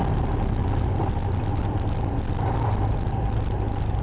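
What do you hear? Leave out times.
Truck engine and road noise heard inside the cab through a camera's built-in microphone. The low engine note shifts up and down in pitch as the truck moves with traffic.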